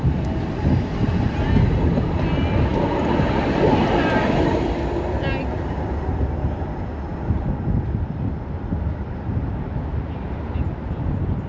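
Wind buffeting the microphone over a steady low rumble of city traffic, with a tram passing close by about three and a half seconds in and passers-by talking briefly.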